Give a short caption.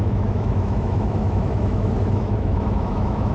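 Steady engine drone and road noise heard inside a truck cab cruising at highway speed.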